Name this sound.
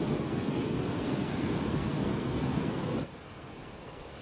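rapids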